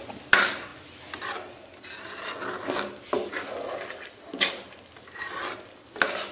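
Metal spatula scraping and stirring minced mutton cooked with yogurt around a metal karahi, in irregular strokes with a few sharper clacks against the pan.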